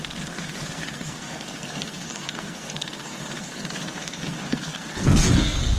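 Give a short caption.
Steady hiss of rain falling on a pond.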